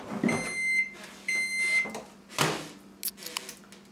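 Microwave oven beeping: long, steady beeps about a second apart, then a loud clunk a little after half-way, over a low steady hum.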